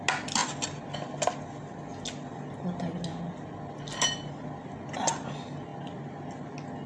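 Metal spoon and fork clinking and scraping against a frying pan as food is served from it, in scattered sharp taps; one strike about three and a half seconds in rings briefly.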